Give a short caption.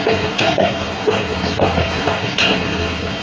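A steel spoon stirring thick batter in a stainless steel bowl, with irregular sharp clinks as the spoon knocks against the bowl's side.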